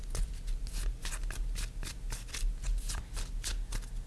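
A deck of playing cards shuffled by hand, overhand style: an uneven run of short card flicks and slaps, about three or four a second.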